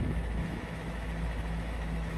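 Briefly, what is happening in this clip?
Bobcat T590 compact track loader's diesel engine running.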